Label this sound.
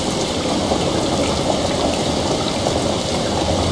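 rain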